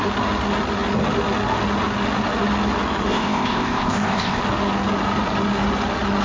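A motor running steadily with an even, constant hum.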